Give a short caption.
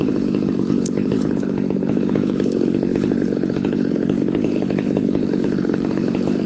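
A small engine running steadily at one constant speed, with no revving or change in load.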